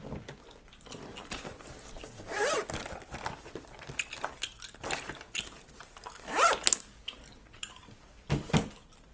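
Close-miked gum chewing: irregular wet smacks and clicks of a mouth working a piece of gum, with two louder smacks about two and a half and six and a half seconds in.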